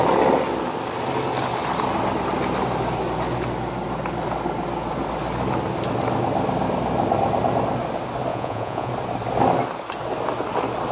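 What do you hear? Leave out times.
4x4 truck engine running at low trail speed.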